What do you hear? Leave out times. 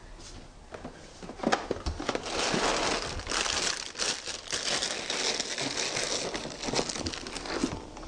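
Dry cereal pouring and rattling into a ceramic bowl, with clinks against the bowl.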